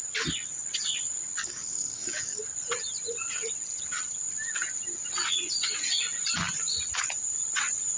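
Insects droning steadily at a high pitch in the open countryside, with a few faint short ticks and rustles.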